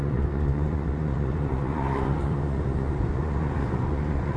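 Steady low engine and road rumble inside the cabin of a small four-cylinder car driving along a town street.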